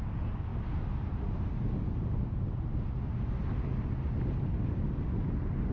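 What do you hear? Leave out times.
Wind buffeting a microphone mounted on the outside of a car cruising at freeway speed, over a steady low rumble of road and tyre noise.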